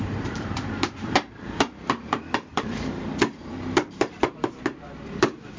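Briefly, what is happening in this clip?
Hands slapping and patting rounds of flatbread dough, stretching them between the palms and against the table.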